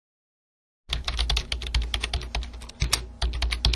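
Rapid typing on a keyboard: a quick, uneven run of clicking keystrokes that starts about a second in, with a short break about three seconds in.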